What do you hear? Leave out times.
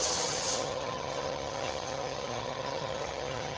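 A large steel pipe section is moved on its rim across a concrete floor.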